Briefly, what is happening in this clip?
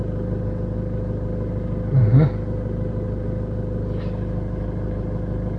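A VW Golf 7 idling with a steady, even hum.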